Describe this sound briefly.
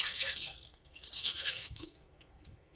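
A 320-grit abrasive pad rubbed back and forth over a mandolin's metal frets, in runs of scratchy strokes broken by short pauses.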